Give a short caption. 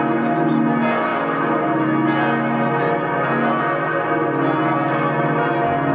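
Full peal of church bells from a bell tower: several bells swinging and striking in steady, overlapping, continuous ringing.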